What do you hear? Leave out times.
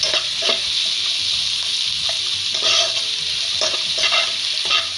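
Sliced onions, curry leaves and garlic sizzling steadily in hot oil in a nonstick wok.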